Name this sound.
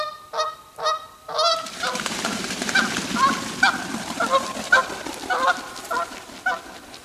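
goose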